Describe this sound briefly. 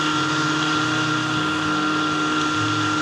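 Countertop blender running steadily, blending soaked cashews, water and seasonings into a smooth cream. Its motor gives an even whine that holds one pitch throughout.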